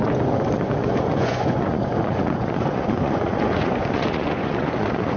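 Skateboard wheels rolling fast down a concrete ramp, a steady rumble, with wind buffeting the microphone.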